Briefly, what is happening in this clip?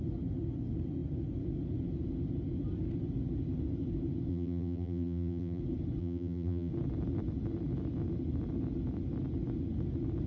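Steady low rumble of cabin noise inside a Boeing 737-800 airliner on descent, from its engines and the air rushing past the fuselage.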